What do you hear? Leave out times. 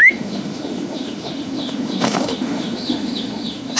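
Male common iora giving harsh, rasping scold calls (ngekrek).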